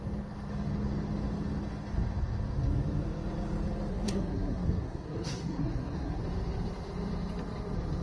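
Heavy truck diesel engine running steadily with a constant low hum, under strong wind buffeting the microphone. Two short sharp clicks come about a second apart near the middle.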